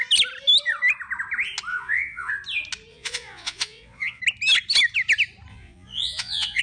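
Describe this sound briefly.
White-rumped shama (murai batu) singing in full, vigorous 'gacor' form.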